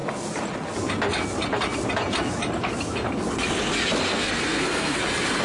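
Henschel 'Fabia' narrow-gauge steam locomotive running with its train, heard from on board: a steady rumble of the running gear and wheels with a run of rail clicks midway. A steady hiss comes in about three seconds in and holds.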